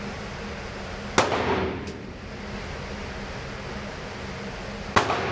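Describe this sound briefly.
Gunshots from neighbouring lanes of an indoor shooting range.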